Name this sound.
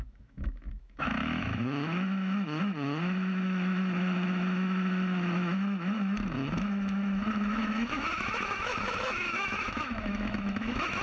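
nitro R/C engine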